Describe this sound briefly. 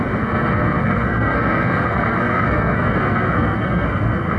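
Honda motorcycle running steadily at cruising speed, about 65 km/h, with wind and road noise on the microphone.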